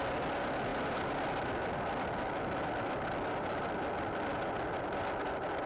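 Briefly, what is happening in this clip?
Motorcycle on the move, engine and wind noise heard from the rider's position.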